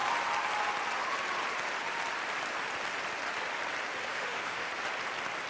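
A large theatre audience applauding, dense and sustained, loudest at the start and gradually easing off.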